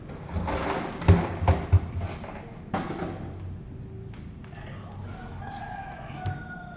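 A few sharp knocks with some clatter about half a second in. Then, about four and a half seconds in, a bird's long call lasting about two seconds, falling slightly in pitch.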